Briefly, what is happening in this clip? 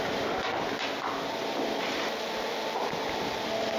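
Metal tubing being handled and set down on a sheet-metal door panel.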